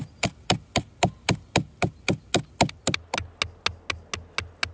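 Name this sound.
adze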